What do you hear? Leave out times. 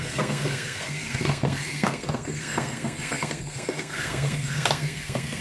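Small combat robots fighting: a steady low hum that comes and goes, likely from the dome spinner's weapon, with many clicks and knocks as the robots hit each other and the arena walls. Voices can be heard in the background.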